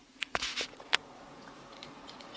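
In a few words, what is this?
hard drive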